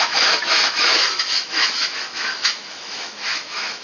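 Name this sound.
English wheel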